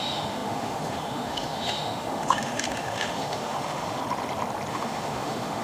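Cowboy coffee poured from a camp pot into an enamel mug, a quiet steady trickle. There is a sharp click about two and a half seconds in, then a few smaller clicks.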